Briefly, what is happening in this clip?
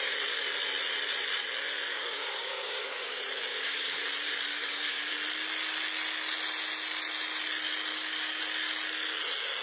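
Magic Bullet blender motor running steadily, blending soft fruit and juice into a smoothie.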